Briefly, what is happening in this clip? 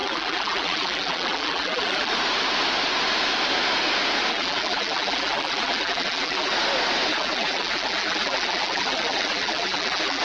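Tall waterfall's steady rush of falling water, an even hiss with no breaks.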